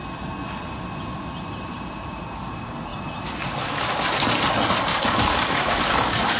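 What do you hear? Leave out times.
Water gushing from a PVC pipe and splashing into a concrete fish tank that is being refilled after the harvest.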